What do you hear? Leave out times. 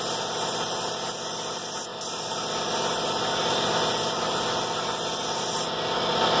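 Air compressor running steadily, with four louder spells of spray-gun air hissing over it as the door jambs are painted.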